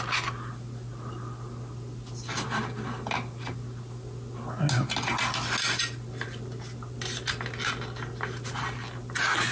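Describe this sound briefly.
Plastic model-kit fuel-tunnel rods being handled and pressed into their sockets in the thrust structure.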